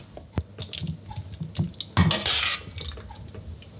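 Chunky vegetable tomato sauce being spooned over a lasagne layer: wet splats and squelches with repeated clicks and knocks of the spoon against the pot and baking dish, and a longer wet scraping burst a little past halfway.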